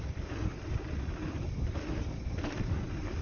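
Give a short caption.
Wind buffeting the microphone on a fast mountain-bike descent, a heavy steady rumble, with the tyres running over loose dirt and gravel and a few sharp knocks and rattles from the Haro hardtail bike over bumps.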